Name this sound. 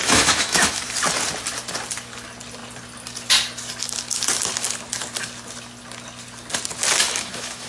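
plastic bag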